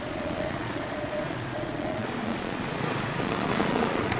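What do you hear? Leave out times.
Insects, crickets or cicadas, keep up a steady high-pitched drone throughout.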